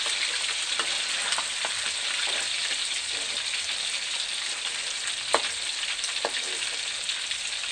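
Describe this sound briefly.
Whole catfish deep-frying in a wok of hot oil: a steady sizzle, with a few sharp clicks here and there as a metal spatula moves the fish against the wok.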